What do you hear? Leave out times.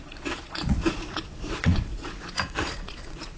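A person chewing and biting food in an irregular run of crunches.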